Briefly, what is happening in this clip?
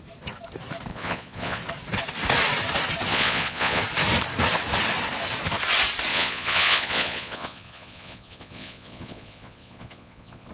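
Hand tools chopping and scraping into dry, leaf-strewn soil.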